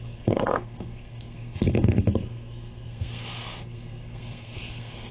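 Two dice rolled onto a playmat: a single knock about half a second in, then a short clatter of knocks about two seconds in as they land and settle.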